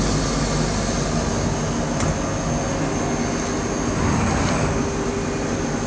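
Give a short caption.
HüllerHille NBH 170 CNC machining center running: a steady mechanical hum with high whining tones.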